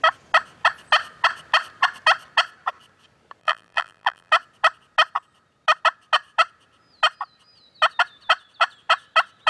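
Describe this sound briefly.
Wild turkey yelping.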